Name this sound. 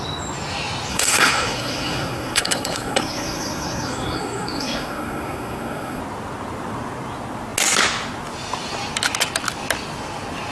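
air rifle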